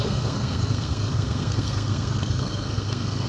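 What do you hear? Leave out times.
Motorcycle engine running at a steady pitch while riding, a low even hum with a constant rush of road and wind noise.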